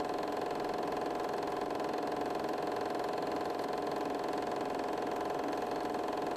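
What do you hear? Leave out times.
Film projector running at a steady speed: an even mechanical whir with a constant hum that does not change.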